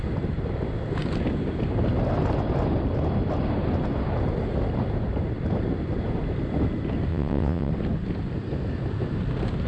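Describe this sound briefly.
Wind buffeting the microphone of a moving camera, a loud steady rumble mixed with street traffic noise.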